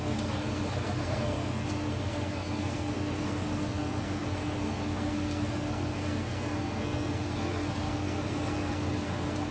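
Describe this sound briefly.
Steady drone of plastic-pellet hopper dryer machinery running: electric blower motors pushing heated air into the pellet ovens.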